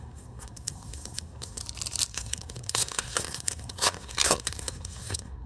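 Foil wrapper of a Panini Prizm football card pack being torn open and crinkled by hand, a dense run of crackling that is loudest in the middle and dies away shortly before the end.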